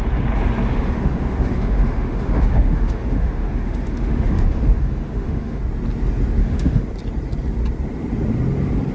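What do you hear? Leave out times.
Nissan 300ZX Twin Turbo's 3.0-litre twin-turbo V6 being driven, its engine note rising in pitch as it accelerates and dropping back between pulls.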